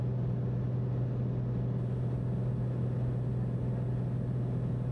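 Cessna 208B Caravan's single turboprop engine and propeller droning steadily in cruise-power descent, heard inside the cockpit as a constant low hum.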